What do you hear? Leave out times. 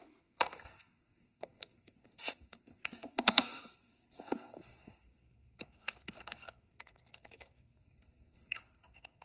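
Bottles and plastic-wrapped packs being set down on plastic fridge shelves and into clear plastic bins, making irregular knocks, clinks and crinkles of packaging.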